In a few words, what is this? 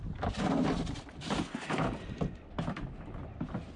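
fishing boat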